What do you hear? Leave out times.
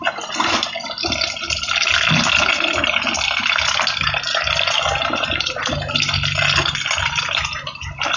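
Domestic ducks dabbling wet feed from metal bowls: a steady, busy mix of wet slurping, splashing and quick clicks of their bills.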